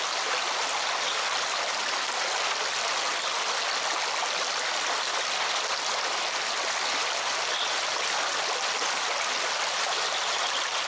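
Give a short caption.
A rocky stream flowing over stones and a small cascade: a steady, unbroken rush of water.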